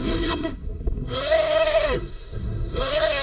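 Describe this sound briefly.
Brushless motors of an Emax 250 FPV quadcopter lying crashed and upside down, throttled in short blips.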